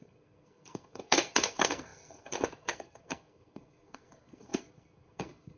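A plastic VHS cassette and its plastic clamshell case being handled: a run of sharp clicks and knocks, loudest and closest together about one to one and a half seconds in, then scattered clicks.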